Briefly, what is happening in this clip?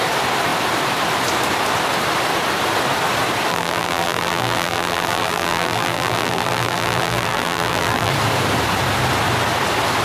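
Steady rain falling on garden foliage and hard surfaces, an even hiss throughout.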